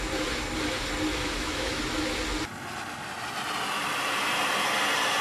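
A steady rumble with a faint low hum, then, about two seconds in, a sudden change to a loud, steady hiss of steam venting from the cylinder drain cocks of a cog-railway steam locomotive, growing a little louder.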